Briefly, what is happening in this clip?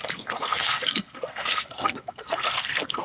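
Wading through shallow seawater: irregular splashing and sloshing of water around the feet.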